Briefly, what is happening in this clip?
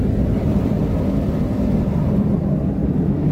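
Belanger air-cannon dryers of an automatic car wash blowing, a loud steady roar heard from inside the car.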